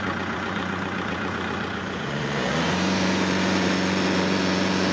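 Kubota MU4501's 2434 cc four-cylinder diesel engine, fitted with a balancer shaft, idling and then revved up about two seconds in, rising smoothly to a steady higher engine speed.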